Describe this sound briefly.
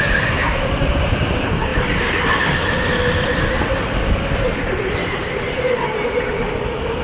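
Electric go-kart motor whining at full race pace, its pitch rising and falling with speed through the corners, over a steady rushing noise.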